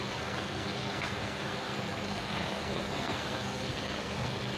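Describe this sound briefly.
A wooden spatula stirring chicken and Malabar spinach in a stainless steel pot over steady sizzling.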